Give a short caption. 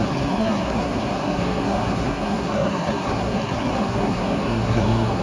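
A New York City subway train standing at the platform, its equipment humming steadily.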